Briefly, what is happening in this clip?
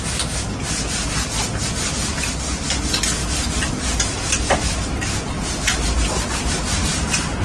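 Steady low room rumble with a few scattered light clicks and scrapes of cutlery during a meal.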